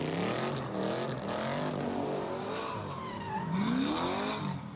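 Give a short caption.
Car engine revving hard up and down, over and over, while its tyres skid and squeal in a burnout.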